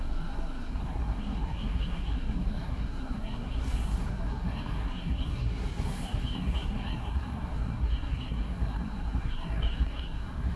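Repeated high chirps in quick runs of three or four, coming about once a second, over a steady low rumble.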